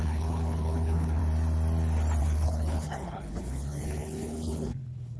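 Honda Element's 2.4-litre four-cylinder engine revved hard and held high while the car climbs a rock ledge, the revs dipping and picking up again a little past halfway. Near the end it changes abruptly to a lower, quieter running note.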